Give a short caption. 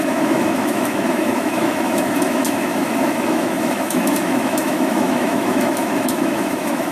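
Small sawdust (biomass) burner firing at full flame, a steady, even roar from the burning jet and its forced air, with faint scattered crackles.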